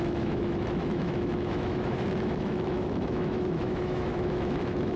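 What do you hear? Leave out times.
Inline-four sport bike engine heard onboard at steady highway speed, with wind rushing over the microphone. Its note holds high and rises a little.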